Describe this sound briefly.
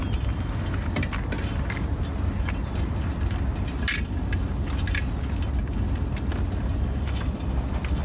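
Fishing trawler's engine running steadily with a low rumble, while the net is hauled in over the stern roller. A few short sharp knocks stand out.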